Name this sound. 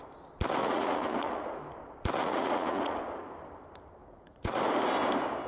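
gunshot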